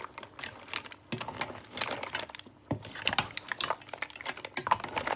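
Mussel shells clattering against each other and the pan as the mussels and shrimp are stirred with a spatula: quick, irregular clicks and clacks.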